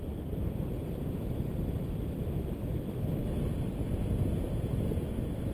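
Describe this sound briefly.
Airflow of a paraglider in flight rushing over the microphone: a steady low rumble of wind.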